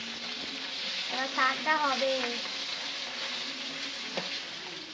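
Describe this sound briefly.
Food frying in hot oil in a metal kadai, sizzling steadily while a metal spatula stirs and scrapes against the pan.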